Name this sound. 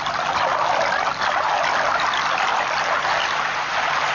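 water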